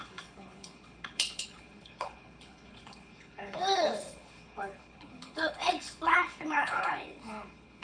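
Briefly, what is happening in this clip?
Wire whisk clinking and tapping against the sides of a glass measuring cup as a liquid cake-batter mixture is whisked, in irregular strokes.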